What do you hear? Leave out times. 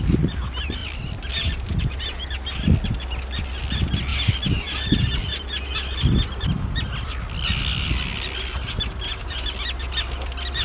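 Common tern colony calling: many short, harsh calls overlapping in a dense, continuous chatter. A steady low rumble sits underneath.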